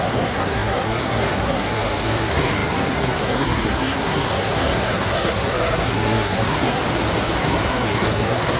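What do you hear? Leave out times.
Steady rush of water pumped in a thin sheet up the ride surface of a FlowRider sheet-wave machine.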